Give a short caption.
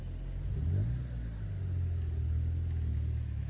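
Car engines running with a low, steady rumble.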